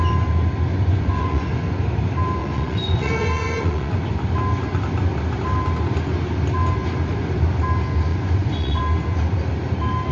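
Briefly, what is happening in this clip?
Goods train passing with a steady, heavy low rumble.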